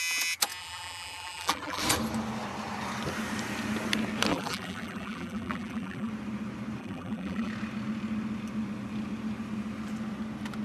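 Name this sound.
car engine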